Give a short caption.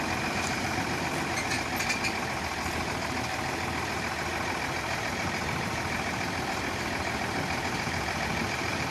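Diesel engine of a dump truck converted to run on rails, running steadily as the truck moves along the railway track.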